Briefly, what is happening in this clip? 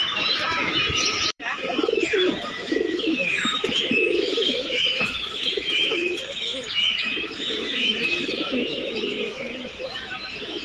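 Domestic pigeons cooing over and over in low, repeated bursts, with the high chirping of small birds running underneath.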